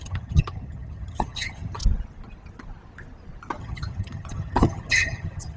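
Scattered short knocks at irregular intervals: a tennis ball bounced on a hard court and footsteps on the court surface, with a brief higher scuff near the end.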